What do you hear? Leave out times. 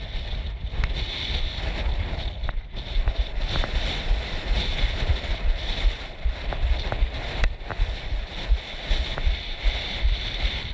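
Wind buffeting a handheld camera's microphone: a steady, heavy low rumble that dips briefly now and then, over the hiss of ocean surf breaking on rocks.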